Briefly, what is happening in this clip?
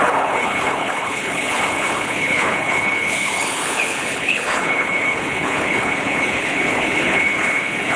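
Automated crosscut saw and branding line running.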